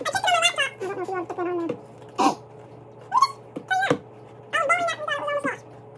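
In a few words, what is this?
vocalization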